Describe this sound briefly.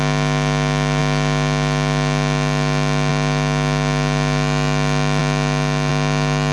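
Loud, steady electrical mains hum from a microphone's audio line: a constant buzz made of many evenly spaced tones.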